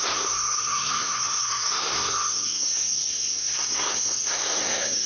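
Night insects chirring steadily in a high-pitched, hiss-like drone, with a faint steady tone underneath that stops about two and a half seconds in.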